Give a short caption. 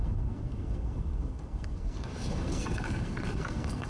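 Low wind rumble on the microphone.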